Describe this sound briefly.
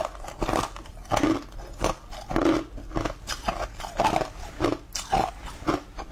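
Close-miked eating: repeated bites into, and chewing of, green powder-coated cubes, with many sharp crunches in an irregular run.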